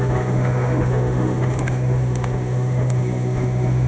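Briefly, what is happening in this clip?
Small motorboat's engine running steadily under way: a constant low drone with a rushing noise over it.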